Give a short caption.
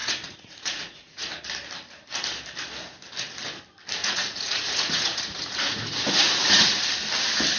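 Plastic courier mailer bag crinkling and rustling in irregular bursts as it is handled and cut open with scissors.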